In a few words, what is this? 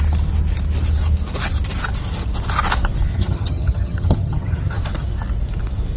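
kittens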